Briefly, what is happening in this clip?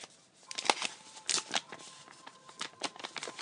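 Crinkling and rustling of a homemade white-paper booster pack being handled, in scattered crackles.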